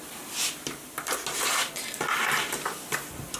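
Paracord being handled and pulled tight, with soft rustling swishes and scattered small clicks and clinks.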